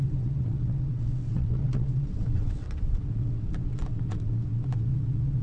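Porsche 911 (991 Carrera) flat-six engine and road noise heard from inside the cabin while driving, a steady low drone that dips briefly about halfway through.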